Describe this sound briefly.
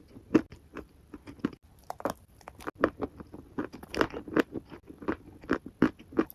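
Close-miked chewing and crunching of sauce-covered fried chicken, with many quick irregular bites and chews.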